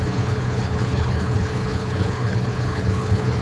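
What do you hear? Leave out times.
Electric hair clippers running with a steady, unbroken buzz.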